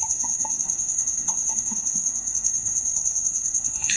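A cricket chirping faintly in the background: one steady, high-pitched trill with a rapid, even pulse.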